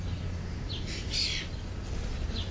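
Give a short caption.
Birds chirping: many short, high calls scattered irregularly, each sliding down in pitch.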